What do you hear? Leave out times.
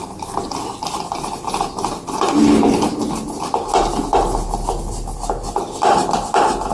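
Screwdriver scraping and clicking as it turns the fixing screws of a plastic wall outlet plate.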